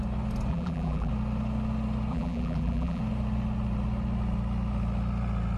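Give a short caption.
Mahindra 575 DI tractor's four-cylinder diesel engine running steadily at a low, even speed.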